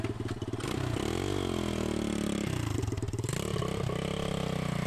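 Pit bike's small single-cylinder engine running, revved up and let back down twice with throttle blips.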